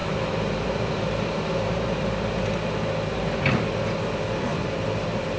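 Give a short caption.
A steady machine hum with several held tones runs throughout.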